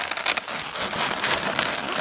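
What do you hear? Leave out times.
Inflated latex twisting balloons rubbing against each other with many small crackling clicks as a 260 balloon is wrapped around the balloon figure.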